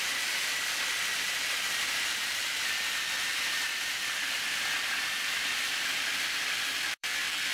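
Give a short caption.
Many battery-powered toy trains running at once on plastic track: a steady whirring hiss of their small motors and wheels, with no clear rhythm.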